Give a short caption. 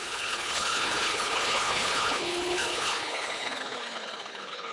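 Steel lift-equalizer cable rasping and scraping in a series of uneven strokes as it is pulled through the lift's overhead beam.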